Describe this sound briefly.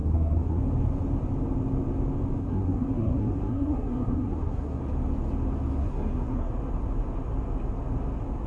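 Mercedes-Benz car's engine and tyre noise heard from inside the cabin: a steady low rumble.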